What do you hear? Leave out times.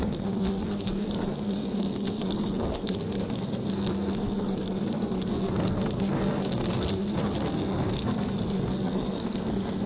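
Wind rushing over a bike-mounted camera's microphone during a fast road-bike descent, loud and constant, with a steady low hum underneath.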